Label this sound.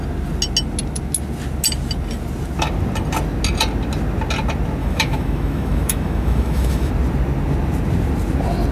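hand tools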